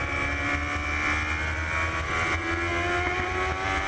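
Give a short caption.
Formula Promotion single-seater race car's engine at full effort on a lap, revs rising and falling several times with brief breaks at the gear changes, over a steady low rumble.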